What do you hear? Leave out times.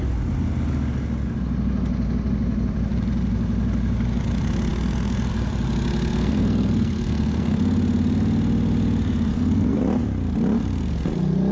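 Can-Am Outlander XMR 1000 ATV's V-twin engine with an aftermarket Big Gun exhaust, heard from its own handlebars.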